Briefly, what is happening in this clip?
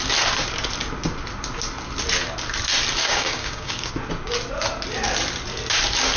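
Wrappers of 2018 Panini Contenders football card packs being torn open and crinkled by hand, in irregular bursts of crackling.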